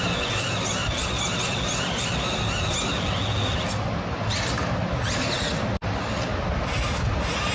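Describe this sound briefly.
Electric motor and gearbox of an RC scale crawler whining in short, repeated spells as it works over a climbing obstacle, over a steady low hum.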